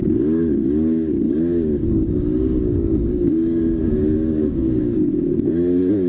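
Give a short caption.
Dirt bike engine running hard.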